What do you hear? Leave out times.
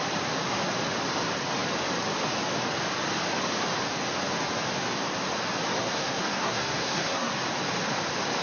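Danube water rushing through the open spillway gates of the Freudenau hydroelectric dam: a steady, loud wash of churning white water below the weir.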